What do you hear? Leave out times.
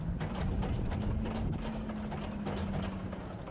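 Junkers Ju 52's radial engine being cranked by its starter.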